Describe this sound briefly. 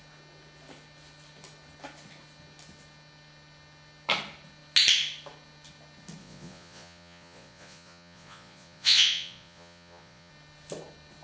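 Dog's claws clicking on a laminate floor: about nine sharp clicks at irregular intervals, some in quick pairs, over a steady low electrical hum.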